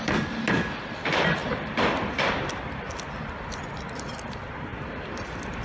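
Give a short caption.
Chinese cleaver chopping on a wooden chopping board.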